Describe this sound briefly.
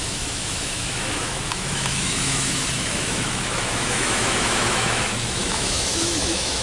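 Water spray from a Belanger Kondor KL2 car wash hitting the car's body and windows, heard from inside the cabin.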